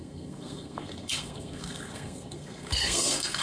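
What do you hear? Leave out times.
Sucking an iced drink up through a drinking straw.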